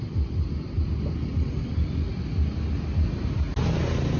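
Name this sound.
rumble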